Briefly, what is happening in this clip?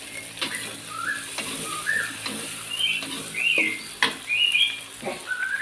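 Spice paste and dried shrimp sizzling in an aluminium wok, with a metal spatula stirring, scraping and knocking against the pan. A bird chirps over it again and again in short rising and falling calls.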